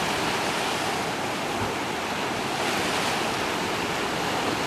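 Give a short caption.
Small waves washing in over sand and rocks in the shallows.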